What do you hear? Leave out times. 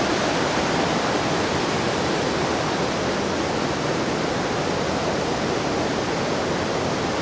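Mountain creek cascading over boulders.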